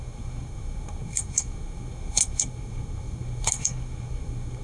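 Sharp clicks of keys being pressed, three quick pairs about a second apart, against near silence.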